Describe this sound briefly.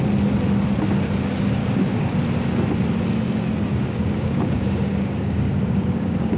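Inside an HGV lorry cab on a wet road: the truck's diesel engine hums steadily under a constant hiss of tyres on the wet surface.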